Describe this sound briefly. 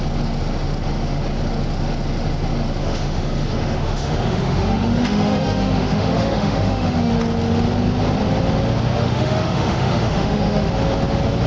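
Volvo B9TL bus under way with the whining hum of its engine cooling fan, known as the "hoover" sound, over the running noise.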